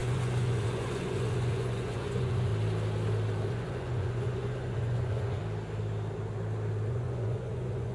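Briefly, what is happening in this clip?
Motorboat engine running steadily with the boat underway, a constant low hum over the rush of water and wind.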